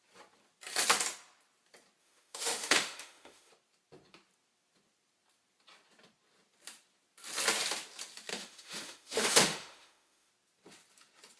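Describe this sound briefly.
Camper wall paneling, stapled to the framing near the wheel well, being pried and pulled loose by hand.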